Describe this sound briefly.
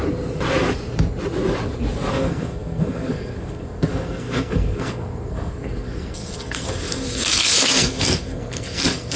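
A small wooden tool scraping and dragging through wet acrylic paint on paper, with light knocks against the board underneath.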